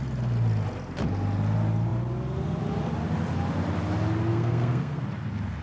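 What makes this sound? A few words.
car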